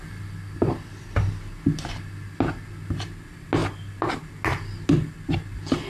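Metal spoon stirring cocoa powder into cake batter in a bowl: irregular light taps and scrapes of the spoon against the bowl, about two a second.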